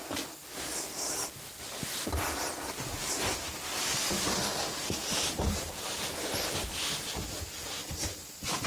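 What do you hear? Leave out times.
Rustling and scraping of a molded truck carpet with felt backing being handled, pulled and rolled over the floor, with a few sharp knocks.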